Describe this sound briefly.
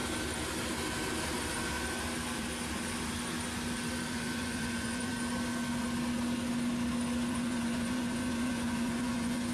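Electric exhaust blower and roaster machinery of a home-built coffee roaster running steadily, a constant hum with a higher whine over a broad rush of air, pushing the roast exhaust through the ducting.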